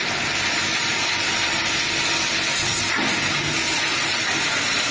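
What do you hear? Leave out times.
Plastic crusher running and grinding plastic profiles: a loud, steady, dense grinding noise.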